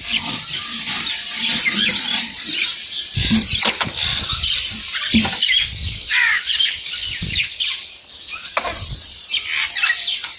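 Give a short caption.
Small birds chirping and twittering throughout, with scattered short low thumps and knocks.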